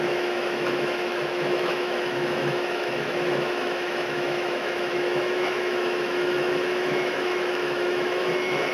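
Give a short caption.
Vacuum cleaner running steadily: a loud, even rush of air with a steady hum, its hose nozzle drawn over a cat's fur.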